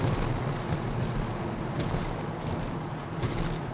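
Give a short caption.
Steady low rumble of a car driving, with tyre and engine noise heard from inside the cabin.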